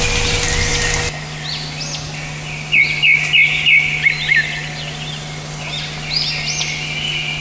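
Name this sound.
frying onions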